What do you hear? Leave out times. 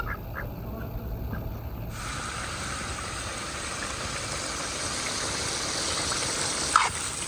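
Lamb pieces frying in a large open pan: a steady sizzle, with several short, sharper sounds standing out over it.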